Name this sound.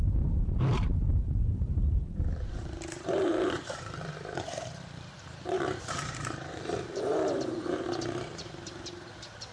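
lion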